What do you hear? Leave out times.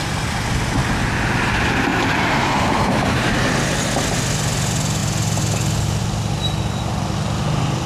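Road traffic.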